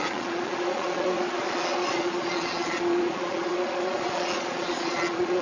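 A jointer running with a steady machine tone, while a hardwood board is pushed across its spinning cutterhead and the knives plane its face.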